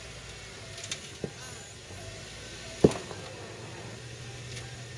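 Jeep Wrangler JKU engine running low and steady as it crawls slowly over a rocky dirt trail, with a few sharp knocks, the loudest about three seconds in.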